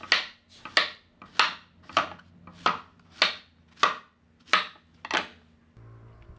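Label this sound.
knife chopping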